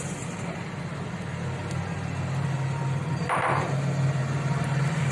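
Dried sukat poured into a dry iron kadhai, a brief rustling patter at the very start as the flakes land. A steady low hum runs underneath, and a single sharp metallic clank comes about three seconds in.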